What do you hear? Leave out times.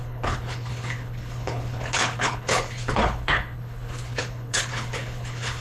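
Packing material being stripped off a new e-bike: irregular rustling and crinkling of foam and plastic wrap, with scattered knocks and clicks as the pieces come away from the frame and wheels, over a steady low hum.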